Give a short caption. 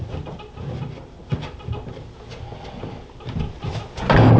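Knocks and handling sounds as a switched-off router and its aluminium spin-weld tool are pulled off and handled on a plastic holding tank.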